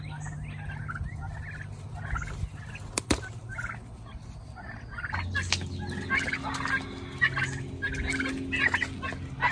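White domestic turkeys calling with many short, repeated calls, sparse at first and much busier from about halfway in. A single sharp click about three seconds in.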